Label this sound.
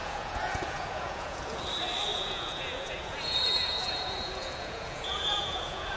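whistle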